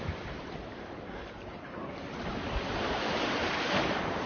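Sea waves washing and lapping at the shore, with wind on the phone's microphone; the noise dips a little about a second in and swells again near the end.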